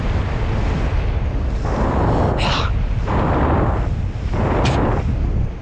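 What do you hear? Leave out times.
Wind buffeting the microphone during a bicycle ride: a steady low rumble.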